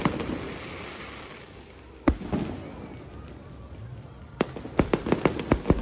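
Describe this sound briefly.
Aerial fireworks shells bursting: a quick run of sharp bangs.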